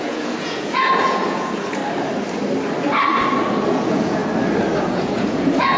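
A small dog, most likely one of the Papillons in the ring, giving three short high-pitched yips spaced about two seconds apart, over the murmur of a crowd in a large hall.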